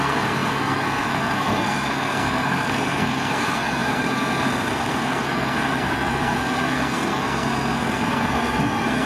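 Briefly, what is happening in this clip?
Heavy diesel engine of an earthmoving machine running steadily.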